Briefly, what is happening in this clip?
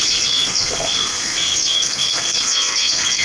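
Pleci (white-eye) singing in a dense, unbroken stream of very fast high notes, the rolling 'ngerol' style used in recordings to train caged pleci, with other birds' scattered chirps and short slurred calls beneath.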